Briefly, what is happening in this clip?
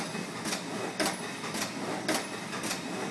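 Glass-bottle printing machine running steadily, printing six colours on 1-litre glass beer bottles.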